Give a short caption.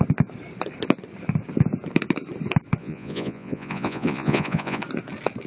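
Aerial fireworks bursting: many sharp bangs and pops in quick, irregular succession.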